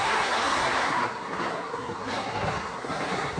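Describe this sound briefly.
Indian Railways passenger coaches running past close by, wheels clattering over rail joints in a steady clickety-clack.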